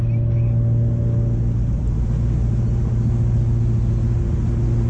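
Jet boat's twin 496-cubic-inch V8 engines running at a steady pace, a low even drone.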